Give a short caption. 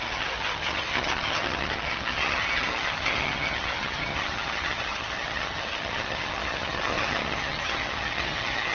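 Freight train of covered hopper wagons rolling past, the last wagon going away.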